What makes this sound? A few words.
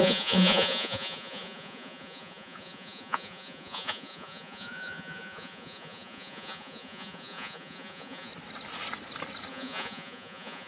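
chopping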